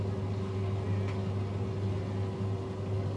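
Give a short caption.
Steady low hum with a faint higher tone over a light hiss: room tone.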